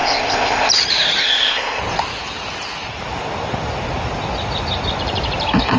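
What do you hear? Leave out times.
Outdoor ambience with songbirds singing.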